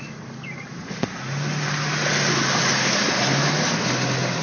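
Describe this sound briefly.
2010 Nissan Xterra's 4.0-litre V6 engine running steadily at low speed, heard from inside the cab.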